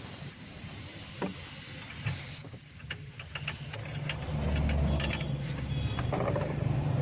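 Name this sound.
spanner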